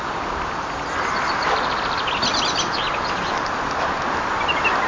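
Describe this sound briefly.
Birds chirping now and then over a loud, steady rushing noise.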